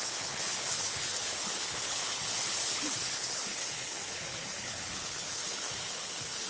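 Hot sizzler platter sizzling steadily under a pepper prawn stir-fry in thickened sauce, a constant hiss that eases slightly in the second half.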